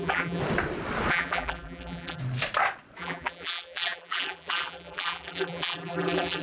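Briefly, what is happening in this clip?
Irregular knocks and taps of hand work on wood.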